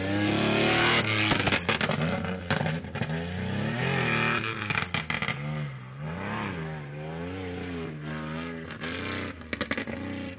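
Supercharged 3.7-litre V6 of a Nissan Navara off-road race truck revving hard, its pitch repeatedly climbing and dropping as the driver accelerates and lifts off. Sharp crackles cut in at times, most clearly about one and a half seconds in and near the end.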